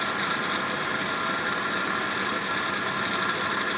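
Electric pedestal fan running steadily close by, a continuous mechanical whirr.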